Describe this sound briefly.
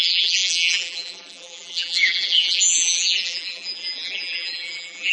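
A busy chorus of many small birds chirping, with short, quick, high chirps overlapping without a break.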